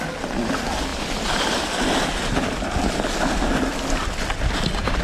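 Steady rushing noise from an electric mountain bike riding a dirt forest track: wind buffeting the camera microphone mixed with tyre noise on the ground, a little louder and hissier about one and a half seconds in.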